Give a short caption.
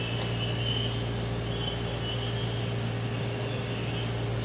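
Steady low mechanical hum with a hiss over it, unchanging in level, as from a running room appliance. A few faint sharp clicks sound over it, spread across the stretch.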